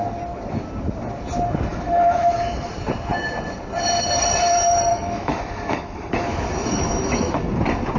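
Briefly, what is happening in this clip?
Vintage CTA 'L' car's steel wheels squealing on and off as it rounds a tight curve, with sharp clicks from the wheels and rail joints.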